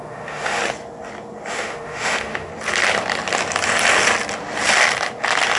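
Homemade rainstick shaker made of two cardboard toilet-paper tubes taped end to end, slowly tilted from side to side so the filling inside slides along the tube with a soft rushing patter like heavy rain. It stays faint at first and then grows, swelling about once a second in the second half.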